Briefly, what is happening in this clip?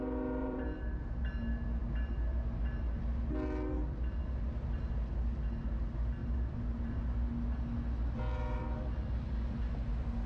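Diesel locomotive horn on a CSX unit coal train.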